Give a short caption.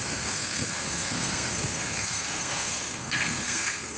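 Push broom sweeping the wooden floor of an empty semi trailer: long stretches of bristles scraping with a steady hiss, broken by sharp knocks of the broom head against the floor and walls.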